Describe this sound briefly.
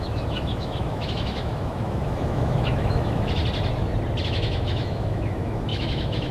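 Small birds chirping in short, rapid trills at intervals over a steady low outdoor rumble.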